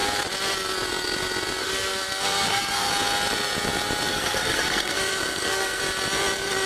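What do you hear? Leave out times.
Racing superbike engine heard from an onboard camera at full speed, its pitch staying nearly level at high revs over the rush of wind.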